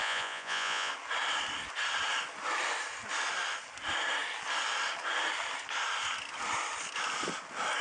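A cyclist panting hard close to the microphone while riding, with a breath about every half second.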